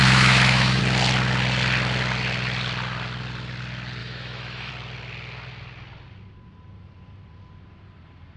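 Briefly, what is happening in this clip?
Piston-engined propeller warbirds at full power on takeoff runs, passing one after another. There are two loud passes, each with an engine note that drops in pitch as the aircraft goes by.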